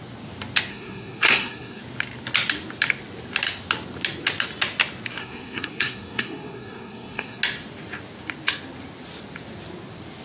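Irregular sharp clicks and taps of a DSLR camera being seated and locked onto a tripod's pan head mounting plate, about a dozen, the loudest about a second in, dying out a couple of seconds before the end.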